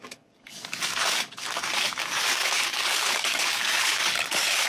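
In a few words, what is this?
plastic packaging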